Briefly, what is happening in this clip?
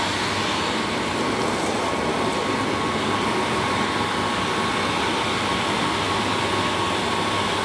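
AEG Vampyr Chroma bagged canister vacuum cleaner running at full power on carpet, with a thin whine that rises slowly.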